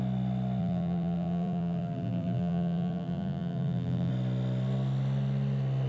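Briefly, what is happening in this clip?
Ferrari P80/C's twin-turbo V8 idling steadily after a cold start.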